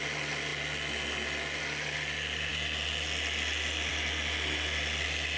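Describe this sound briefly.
Random orbital polisher switched on and running steadily, wet sanding a plastic headlight lens with 3000-grit sandpaper on a water-holding pad.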